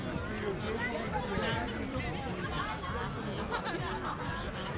Ziegelwiese Park, Halle (Saale), Germania - WLD2020, World Listening Day 2020, in Halle, double path synchronized recording: B
Halle_World_Listening_Day_200718
WLD2020, World Listening Day 2020, in Halle, double path synchronized recording
In Halle Ziegelwiese Park, Saturday, July 18, 2020, starting at 7:48 p.m., ending at 8:27 p.m., recording duration 39’18”
Halle two synchronized recordings, starting and arriving same places with two different paths.
This is file and path B:
A- Giuseppe, Tascam DR100-MKIII, Soundman OKMII Binaural mics, Geotrack file:
B – Ermanno, Zoom H2N, Roland CS-10M binaural mics, Geotrack file:
Sachsen-Anhalt, Deutschland